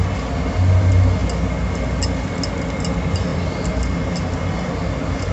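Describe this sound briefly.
Light, irregular clicks and handling sounds of a 3 mm crochet hook working yarn.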